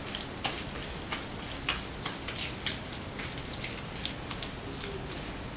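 Soft, oil-greased yeast dough being rolled and pressed between the hands, giving faint, irregular wet sticky smacks and squelches. A slightly louder soft smack comes near the end.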